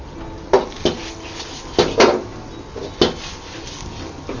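Metal ladle clanking against a wok as a stir-fry of fried potatoes and dried chilies is stirred and tossed with chili oil at the finishing stage. About five sharp clangs come in the first three and a half seconds, over a light sizzle.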